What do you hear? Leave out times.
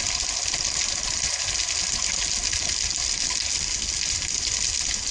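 Underwater reef sound picked up by the camera: a dense, steady crackle of countless tiny clicks over a hiss, typical of snapping shrimp on a coral reef.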